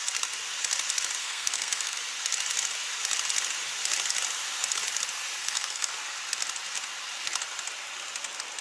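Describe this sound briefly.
Model trains running on sectional track.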